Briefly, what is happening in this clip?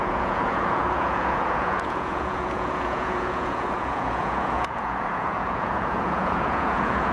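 Heavy truck engines running steadily.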